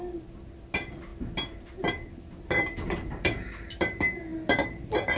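A stirrer clinking irregularly against the inside of a glass jar of water, some taps leaving a brief glassy ring. The stirring dissolves oxalic acid crystals in the water, with clumps being pressed apart against the jar.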